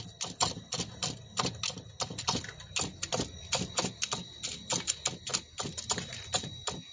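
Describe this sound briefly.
Domestic pigeons pecking grain from a metal feed tray: a rapid, irregular run of sharp beak clicks against the metal.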